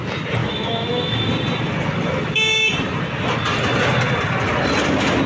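Busy street traffic noise with a steady low rumble and one short vehicle horn toot about halfway through.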